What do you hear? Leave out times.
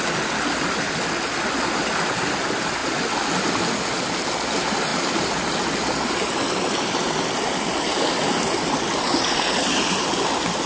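Steady rushing of a muddy creek flowing fast over shallows, running high after rain.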